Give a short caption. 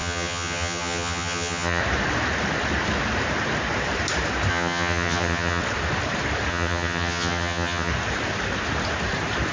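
Steady rain falling, a continuous hiss of drops with scattered drips and light clicks.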